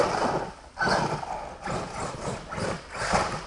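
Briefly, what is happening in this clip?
Radio-controlled off-road truck's motor revving in repeated bursts as it is driven over a dirt track, falling away between runs.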